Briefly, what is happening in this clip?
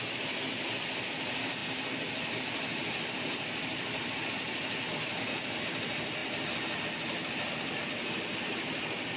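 Cummins diesel engine of a standby generator set running steadily at constant speed, loud and even, with its fan drive belt newly replaced and the tensioner removed.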